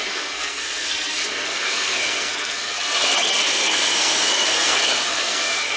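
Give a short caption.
Hand-held hair dryer running steadily while blow-drying hair over a round brush, a continuous rushing air noise.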